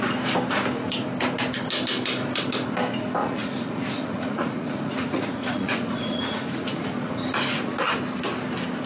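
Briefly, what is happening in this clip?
A long metal knife scraping and tapping on a plastic cutting board as fish-cake paste is spread and cut into strips: irregular clicks and scrapes, in clusters, over a steady low hum.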